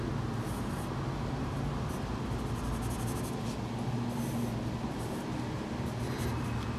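Graphite pencil scratching on drawing paper in short, faint sketching strokes, over a steady low hum.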